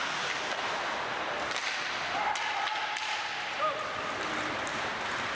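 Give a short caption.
Ice hockey play in an indoor rink: skate blades scraping the ice and a few sharp clacks of sticks on the puck, over a steady rink din with shouting voices.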